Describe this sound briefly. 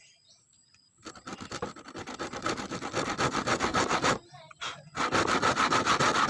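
Hand saw cutting through a wooden plank. After a few faint clicks.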